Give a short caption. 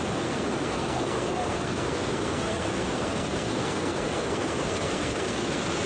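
Waterfall pouring down rock slabs.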